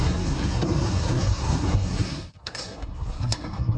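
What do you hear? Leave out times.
A steady hum of even tones.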